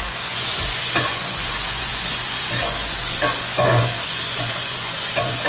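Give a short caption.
Diced tomato, jalapeño and garlic sizzling in butter in a hot cast-iron skillet, with a metal spatula scraping and stirring across the pan.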